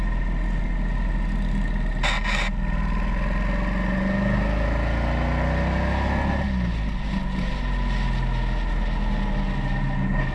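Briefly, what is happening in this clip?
Motorcycle engine heard from the onboard camera, its pitch rising and falling repeatedly as the bike accelerates out of bends and backs off into them, over steady riding-wind noise.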